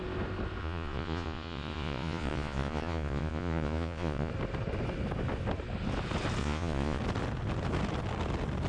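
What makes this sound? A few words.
wind noise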